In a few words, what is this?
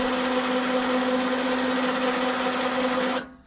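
winch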